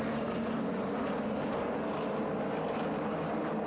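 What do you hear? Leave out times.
A pack of super late model stock cars' V8 engines droning steadily together as the field circulates at reduced speed, lining up for a restart.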